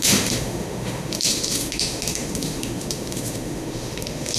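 Clear plastic protective film crinkling as it is peeled off a metal watch bracelet clasp, in a few short, sharp crackles.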